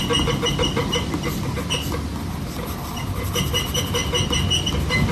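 White pencil shading on grey toned sketch paper: quick back-and-forth scratchy strokes, about five a second, with a pause of a second or so in the middle.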